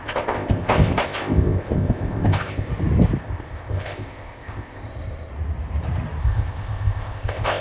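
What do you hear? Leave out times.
Peterbilt 320 garbage truck at work.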